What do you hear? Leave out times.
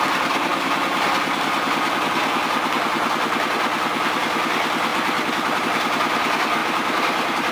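Mechanical oil expeller running: a steady, unbroken machine hum with an even whine.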